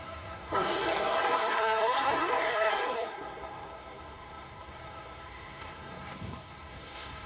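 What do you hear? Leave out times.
Norfolk Southern road diesel locomotive sounding its air horn in the long-long-short-long pattern, the signal for a grade crossing, with the train's rumble between blasts.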